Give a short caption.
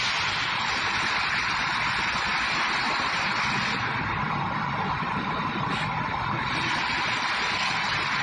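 Truck tire changer running: a steady mechanical hum as the clamped truck wheel is worked at the bead.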